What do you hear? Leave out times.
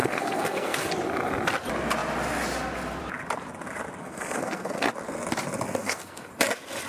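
Skateboard on concrete.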